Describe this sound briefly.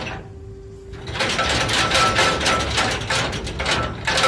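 Ship's anchor windlass paying out anchor chain.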